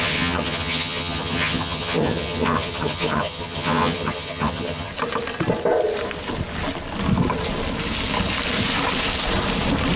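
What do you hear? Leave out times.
Bicycle riding over a leaf-covered forest dirt trail, heard from a camera mounted on the bike: tyres crunching through dry leaves and the bike rattling, with many small clicks.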